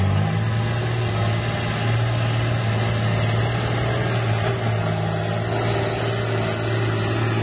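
John Deere 8410 tractor's six-cylinder diesel engine working hard under load as it pulls a loaded trailer up a muddy hill track. The engine note climbs briefly near the start, then holds steady.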